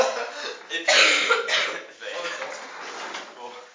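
Indistinct voices, with a loud short burst about a second in, then quieter talk.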